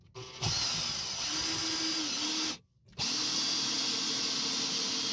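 Cordless drill driving screws into a wooden block, in two runs of about two seconds each, its pitch sagging slightly under load near the end of the first.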